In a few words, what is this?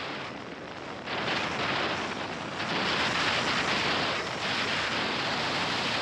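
wind noise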